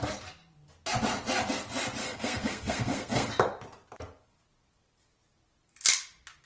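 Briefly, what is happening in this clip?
Narrow hand saw cutting through a wooden board in steady back-and-forth strokes.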